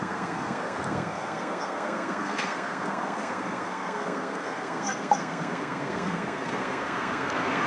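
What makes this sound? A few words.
puppy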